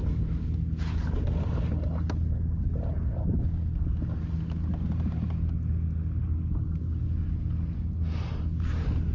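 A steady low mechanical hum, boat-engine-like, with a few light knocks and scrapes on the kayak.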